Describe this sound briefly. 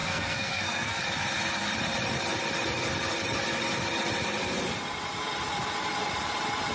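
Belt-driven grinding wheel grinding the face of a spinning truck flywheel on a resurfacing machine: a steady grinding noise with several held tones.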